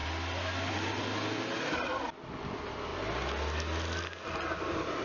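Mitsubishi Pajero Mini's small engine revving in two surges with a short drop between, its pitch rising each time, as the stuck 4x4 tries to drive out of the bog mud with its wheels spinning.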